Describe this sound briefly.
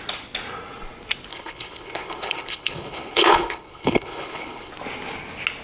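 Small metallic clicks and ticks as a hex driver turns a metal Festool Domino connector post into its hole in a cabinet panel.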